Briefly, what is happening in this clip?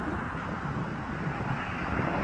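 Road traffic: three vehicles pass close by in turn, each a swell of tyre and engine noise that rises and fades, over a low rumble of wind on the microphone.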